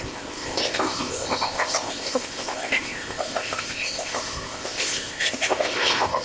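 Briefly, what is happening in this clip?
Chickens clucking in the background, over scattered knocks and scrapes of bricks and wet mud mortar being handled and smoothed by hand.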